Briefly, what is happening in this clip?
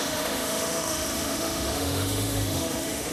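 Chainsaw cutting fallen branches.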